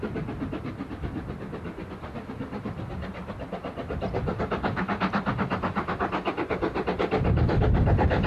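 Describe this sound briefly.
GWR 2-8-0T steam tank engine No. 4277 'Hercules' approaching with a passenger train, its exhaust beats growing steadily louder. The sound is loudest as the engine passes.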